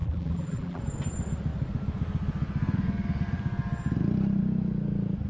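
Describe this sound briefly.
Street ambience: a steady low rumble of road traffic.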